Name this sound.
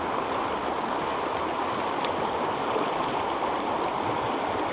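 stream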